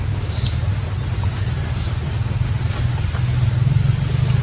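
Outdoor ambience: a steady low rumble with four short, high chirps spread through it.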